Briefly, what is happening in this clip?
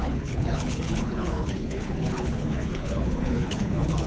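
Indistinct voices of people talking in a busy room, with scattered light clicks and clatter.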